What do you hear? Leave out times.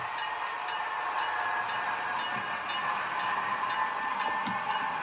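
Steady running sound from a model locomotive's onboard sound system.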